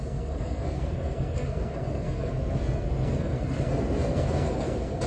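R32 New York City subway train rolling past the platform: a steady low rumble of wheels and running gear, with a few faint clicks.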